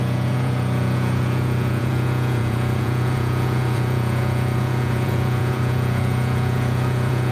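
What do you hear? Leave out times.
Denyo ACX140GSS soundproof engine welder running steadily, a loud even engine hum with no change in speed.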